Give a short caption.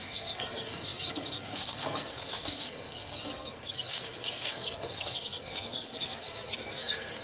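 Many baby chicks peeping continuously.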